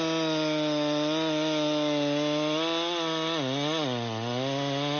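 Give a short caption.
Husqvarna 395XP two-stroke chainsaw running at full throttle, bogging slightly as it cuts through a big trembesi (rain tree) log.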